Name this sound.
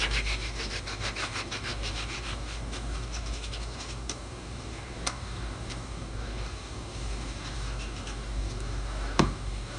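paper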